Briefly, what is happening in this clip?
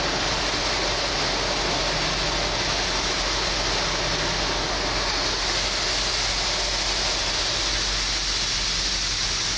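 Automatic car wash spraying water over the car, heard from inside the cabin.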